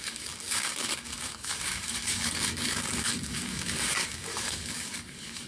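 White tissue paper rustling and crinkling in short, irregular rustles as it is unfolded by hand from around a small wrapped miniature.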